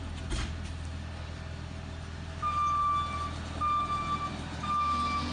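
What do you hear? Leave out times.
A Bobcat Toolcat utility machine's engine running steadily.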